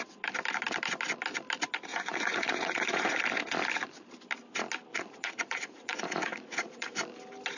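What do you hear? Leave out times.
Small hand plane shaving across a hardwood slab tabletop, trimming inlaid bow-tie keys flush.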